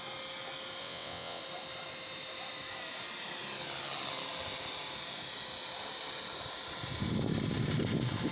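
Radio-controlled model helicopter flying overhead: a steady high-pitched whine from its motor and rotor, dipping in pitch partway through. Near the end comes a short burst of louder, low rumbling noise.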